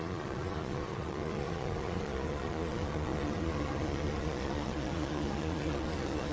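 Inline flexo printing and rotary die-cutting machine for paper cup fans running: a steady mechanical hum with several constant tones over the noise of its rollers and drives.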